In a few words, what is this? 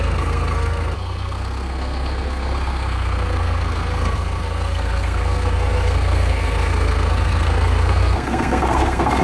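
engine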